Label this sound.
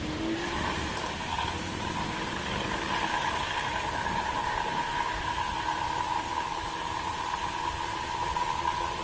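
car engine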